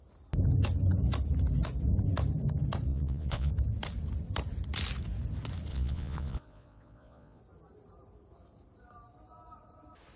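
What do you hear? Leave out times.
A hammer driving a metal tent peg into the ground.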